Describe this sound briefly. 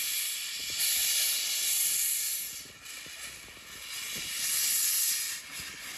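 Small saddle-tank steam locomotive moving slowly.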